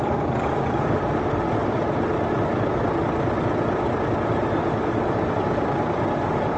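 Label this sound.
diesel engine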